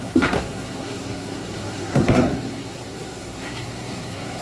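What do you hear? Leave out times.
Flanken-cut beef short ribs and sliced onions sizzling in a frying pan, with metal tongs clicking against the pan now and then as the pieces are turned.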